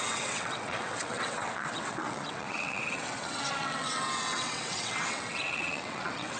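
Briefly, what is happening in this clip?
Electric motor and propeller of a battery-powered radio-controlled model plane whining overhead, its pitch sliding up and down with throttle and passes.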